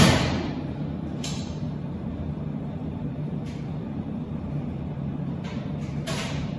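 Steady low hum of a refrigerated under-counter display case running, with a short loud hiss and bump just after the start and a couple of fainter hisses later.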